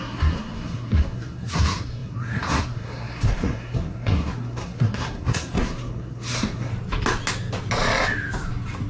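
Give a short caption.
Kitchen clatter: irregular clicks and knocks of items being handled, over a steady low hum.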